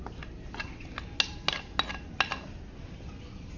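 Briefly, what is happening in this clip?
A spatula scraping a wet tomato sauce off a glazed ceramic plate, making scattered light clinks and taps of utensil on dish.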